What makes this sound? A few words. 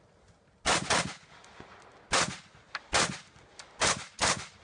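rifle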